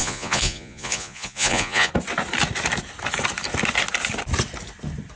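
Paper banknotes and a clear plastic cash envelope rustling and crinkling as a stack of bills is handled and tucked in. A sharp click comes about three-quarters of half a second in.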